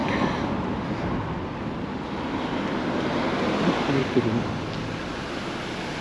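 Street ambience: a steady rushing noise, with faint voices about three and a half seconds in.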